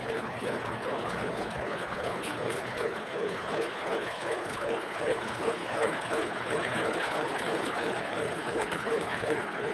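Model train running on the layout's track: a steady rumbling hum with a soft, even pulse repeating about three times a second.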